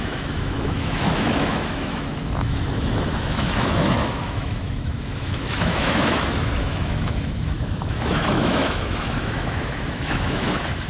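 Waves washing onto the shore, surging every two seconds or so, with wind buffeting the microphone.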